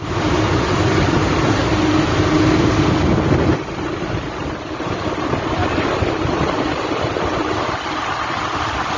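Swaraj 744 FE tractor's three-cylinder diesel engine running as it drives along the road hauling a loaded trailer, with road and wind noise. Its steady engine note drops away about four seconds in, leaving mostly a duller road rumble.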